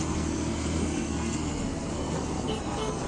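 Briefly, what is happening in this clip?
A motorcycle engine running steadily while riding a rough dirt trail, heard through heavy wind noise on the microphone.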